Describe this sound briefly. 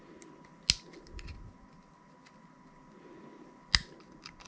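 3D-printed PLA plastic parts being handled and pressed together by hand: sharp clicks and taps scattered through.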